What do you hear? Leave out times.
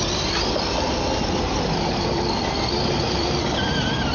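RC 6x6 Mercedes truck's motor and drivetrain whining in spurts as it is driven, the whine rising and falling in pitch with the throttle.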